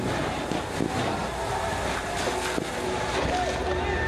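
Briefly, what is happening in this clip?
Burning scooters being hosed down in a street: a steady rush of water spray and fire, broken by a few sharp cracks, with faint voices in the background.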